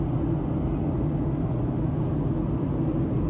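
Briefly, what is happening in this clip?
Steady cabin noise of a Boeing 737-700 during descent, heard inside the cabin at a window seat over the wing: the low drone of its CFM56-7B turbofan engines mixed with the rush of air along the fuselage.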